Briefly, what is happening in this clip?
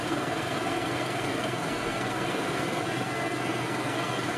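1999 Yamaha G16 golf cart's gas engine running steadily just after starting.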